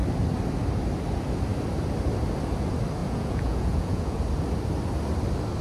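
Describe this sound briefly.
Large waterfall, the Great Falls of the Passaic River, about 77 feet high, rushing as a steady, even noise.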